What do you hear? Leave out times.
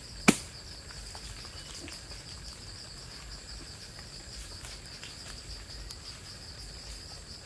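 Insects chirring steadily on one high, even note.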